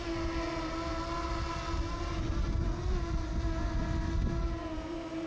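DJI Mini 2 quadcopter hovering close by, its propellers giving a steady high whine, while gusty wind buffets the microphone with an uneven low rumble.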